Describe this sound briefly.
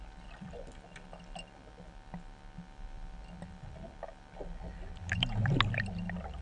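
Muffled underwater sound from a camera held below the surface: low rumbling and sloshing in bursts as water moves over the housing, over a steady hum.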